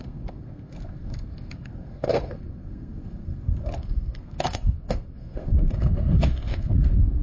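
Scattered sharp clicks and knocks at irregular intervals. From about five and a half seconds in, a low wind rumble on the microphone grows louder beneath them.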